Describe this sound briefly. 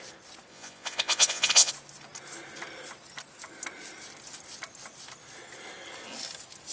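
Air and diesel spitting and crackling from the loosened air bleed screw on an Isuzu 3KC1 diesel's fuel filter head while the hand priming pump is worked.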